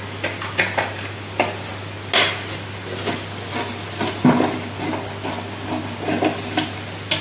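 Scattered light clicks and knocks of hands handling a finned metal LED floodlight and its power cable on a table, the two loudest knocks about two and a half and four and a half seconds in. A steady low hum runs underneath.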